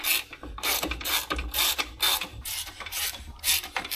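Hand ratchet wrench clicking in quick repeated strokes, about three a second, as the lower mounting bolt of a motorcycle rear shock is run in.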